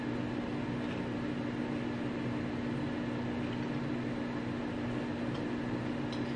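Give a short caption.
Steady low mechanical hum with a few held tones, under a few faint soft clicks from chewing a chewy snack bar.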